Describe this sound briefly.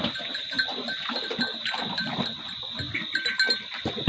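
Cattle feeding from plastic bowls: irregular knocks, scrapes and rustling.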